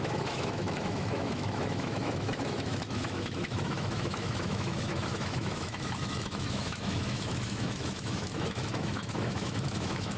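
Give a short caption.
CAC Mustang's Merlin V12 engine and propeller running steadily, heard loud from inside the cockpit as the fighter moves along the ground.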